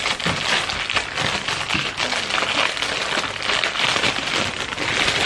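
Clear plastic bag crinkling and rustling as fingers work at opening it, with a sharp click a little before four seconds in.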